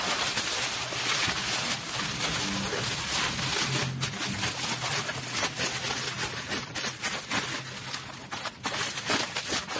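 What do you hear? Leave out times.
Plastic bubble wrap crinkling and rustling as it is handled and unwrapped.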